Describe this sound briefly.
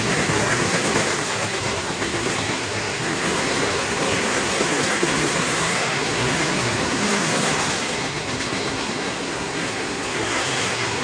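Freight diesel locomotive horn sounding two blasts.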